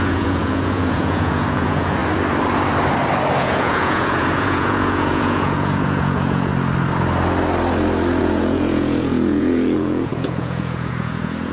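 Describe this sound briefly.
Road traffic passing on the bridge roadway: vehicles going by one after another, the tyre noise swelling and fading.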